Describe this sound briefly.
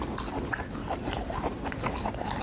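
Chewing and crunching of dried gamtae seaweed sheets, with the brittle sheets crackling as they are torn by hand. A dense run of short, crisp crackles throughout.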